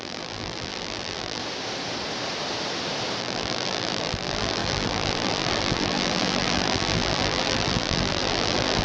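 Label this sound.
ocean waves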